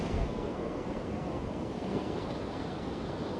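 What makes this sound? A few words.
ocean surf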